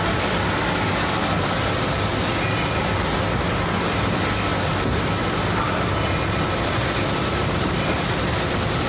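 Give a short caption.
Steady factory machinery noise from a shock absorber conveyor line, with a faint constant whine and a few metal clanks.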